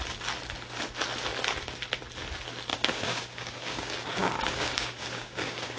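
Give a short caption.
A mailed package's wrapping crinkling and rustling with many small crackles as it is opened by hand.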